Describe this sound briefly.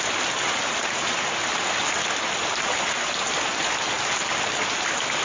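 Steady rain: an even hiss scattered with many small, sharp drop impacts.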